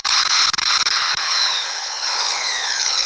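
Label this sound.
drill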